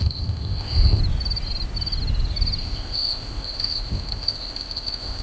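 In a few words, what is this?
cricket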